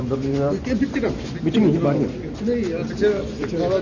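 Indistinct voices of people talking, the words not made out.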